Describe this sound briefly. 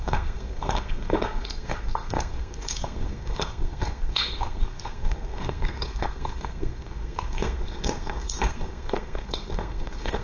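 A person chewing and biting food close to a clip-on microphone, with many small, irregular mouth clicks and smacks.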